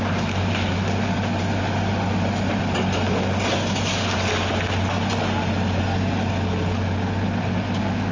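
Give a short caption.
Caterpillar 330B hydraulic excavator's diesel engine running steadily under load as its demolition grapple works at a building's steel roof beams, with a few scattered crunches and creaks of metal and concrete debris.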